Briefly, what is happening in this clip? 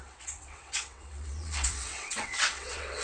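A man quietly chewing a mouthful of pasta, with a few faint short clicks, over a low steady hum that drops out now and then.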